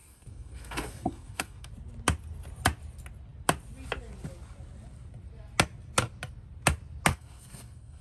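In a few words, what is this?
hoof rasp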